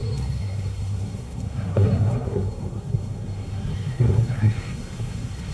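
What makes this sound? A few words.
thunder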